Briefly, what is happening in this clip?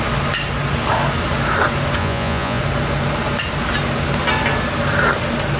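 A metal ladle stirring and scraping a wok of stock-based sauce on the heat, with several sharp clinks of ladle on wok, over a steady low hum.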